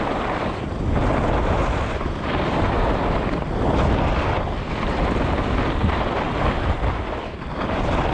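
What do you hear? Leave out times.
Wind buffeting the microphone of a camera moving fast down a groomed ski slope, with the hiss and scrape of edges sliding over packed snow.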